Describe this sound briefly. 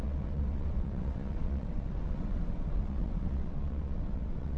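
Scania S500 truck's 13-litre straight-six diesel running steadily on the move, with road noise, as a low, even drone.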